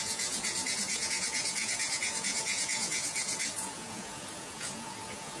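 Felt-tip marker scratching quickly back and forth on squared notebook paper while colouring in a square, a faint run of rapid, even strokes that stops about three and a half seconds in.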